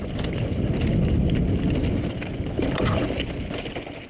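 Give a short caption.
Wind buffeting a helmet-mounted camera's microphone along with tyres rolling on a dirt trail during a mountain-bike descent.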